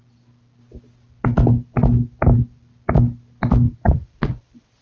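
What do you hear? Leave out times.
A stylus tip tapping and clicking on a touchscreen as words are handwritten.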